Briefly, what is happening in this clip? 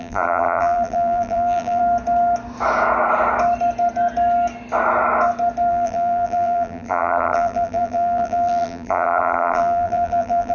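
Morse code sent on a 1963 Vibroplex Lightning Deluxe bug worked side-to-side as a sideswiper: a steady-pitched CW sidetone keyed in quick dits and dahs, with the key's contacts clicking. A steady low hum runs underneath.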